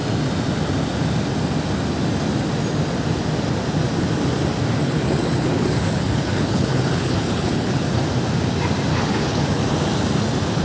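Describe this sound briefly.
Steady city traffic hum, a continuous low rumble with no distinct events.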